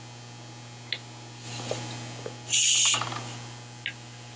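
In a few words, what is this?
air blow gun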